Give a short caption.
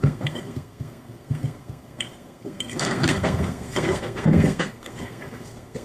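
Knife and fork clinking and scraping on ceramic plates, with a few short ringing pings.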